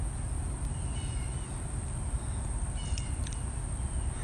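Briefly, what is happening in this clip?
Birds chirping in the background.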